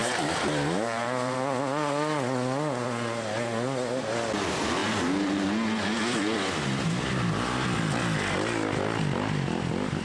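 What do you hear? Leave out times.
Enduro dirt bike engines revving hard, their pitch climbing and dropping with throttle and gear changes.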